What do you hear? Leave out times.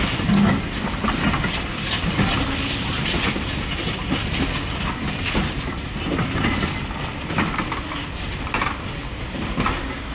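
Steam train pulling out of the station, its coaches' wheels clicking over the rail joints as it draws away, with steam from the locomotive.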